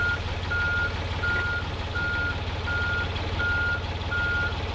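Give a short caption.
Truck engine idling steadily.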